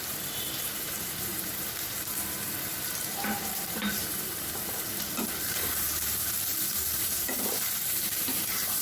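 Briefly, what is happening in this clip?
Spiced masala and rice sizzling in oil in a kadai.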